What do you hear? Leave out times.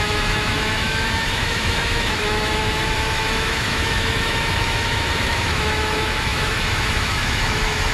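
Ducati Panigale 1199's V-twin engine pulling hard at full throttle well above 200 km/h, with heavy wind rush, its pitch slowly rising.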